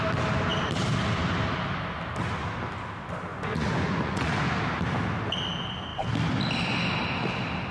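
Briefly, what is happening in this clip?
A basketball being dribbled and bouncing on a hardwood gym floor, repeated sharp thuds over a busy background, with a few short high squeaks.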